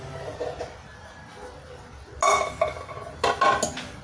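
Metal kitchenware clanking: a few sharp knocks that ring, one about halfway through and a quick cluster a second later. At the start, the tail of broth being poured into a stainless-steel pot fades out.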